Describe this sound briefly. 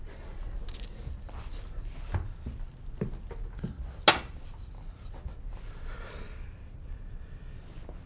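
Small clicks, taps and rustling of objects being handled.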